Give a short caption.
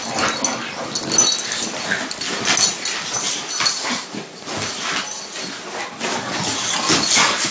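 Two dogs, a boxer and a bulldog, play-fighting: irregular dog vocalisations mixed with scuffling.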